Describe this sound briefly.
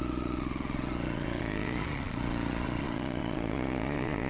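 Motorcycle engine idling with an even pulsing beat.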